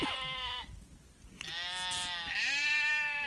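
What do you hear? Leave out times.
A mixed flock of sheep and goats bleating, many calls overlapping, each bleat rising and falling in pitch. The calls come in waves with short lulls between them.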